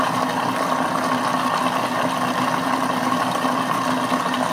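Bimby TM5 (Thermomix) kitchen machine running steadily at speed 5, its blade mixing eggs into a thick flour-and-butter dough in the bowl.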